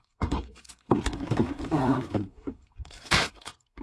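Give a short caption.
Irregular packing noises: items handled and set into a shipping box, with knocks, scrapes and rustling coming in separate bursts.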